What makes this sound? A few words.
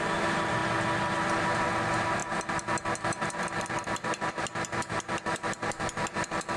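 lathe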